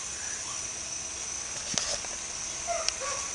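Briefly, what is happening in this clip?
Outdoor background of a steady high-pitched insect buzz, with a few faint short chirps and a couple of light clicks.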